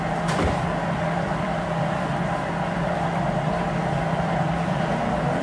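A steady machine hum with one short, sharp click about half a second in.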